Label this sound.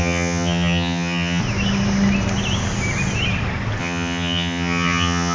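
cicada chorus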